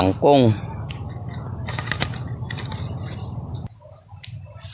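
Steady, high-pitched chirring of insects, crickets by their sound, in the vegetation. It cuts off suddenly about four seconds in.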